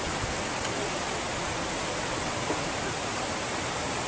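Steady, even rushing noise with no breaks or strokes, the kind made by fast water or by wind.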